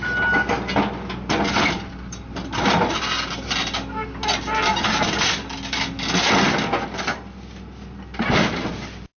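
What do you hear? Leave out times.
Tracked excavator's diesel engine running under load while its bucket crushes and tears apart an old crawler bulldozer: repeated metal crunches, clanks and scraping over the steady engine.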